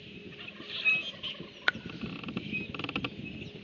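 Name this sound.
turkey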